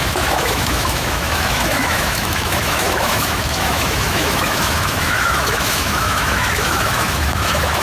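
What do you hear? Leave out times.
Wading through shallow muddy floodwater: steady sloshing and splashing, with scattered sharper splashes.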